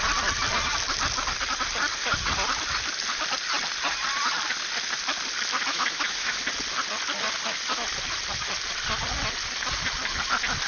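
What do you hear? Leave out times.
A flock of Pekin and other domestic ducks quacking over and over as they play in the spray of a garden hose, with the steady hiss and spatter of the hose water underneath.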